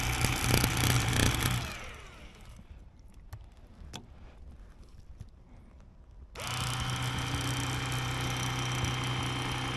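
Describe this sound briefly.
Electric fillet knife running steadily as it cuts a fillet from a largemouth bass.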